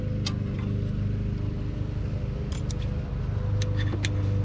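Scattered light metallic clicks of needle-nose pliers and a brake shoe return spring against the drum brake's shoe and backing plate as the spring is worked into its hole, over a steady low hum that grows louder near the end.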